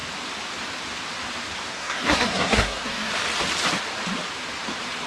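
A person jumping from a rock ledge into a deep pool: a heavy splash with a deep thump about two seconds in, followed by about two seconds of spray and churning water, over a steady background hiss.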